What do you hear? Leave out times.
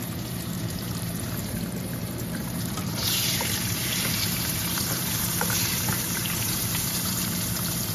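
Tilapia fillets frying in a pan of hot oil.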